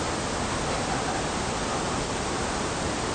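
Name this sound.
room tone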